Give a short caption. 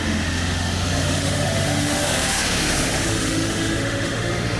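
Road traffic: vehicle engines running steadily.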